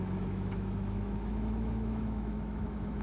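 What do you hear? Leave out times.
A Peterbilt 335 truck's CAT C7 diesel engine pulling away and running up.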